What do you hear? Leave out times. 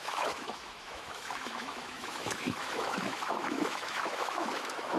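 Shallow creek water splashing and sloshing as a person wades and stirs through it, in a rapid string of small splashes.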